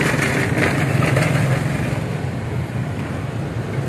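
Motorcycle engine of a sidecar tricycle idling, a steady low hum.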